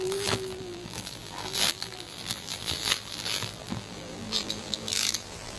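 Plastic wrap crinkling and tearing as it is peeled off a cardboard fireworks box, with scattered clicks and scrapes of handling and a box cutter near the end.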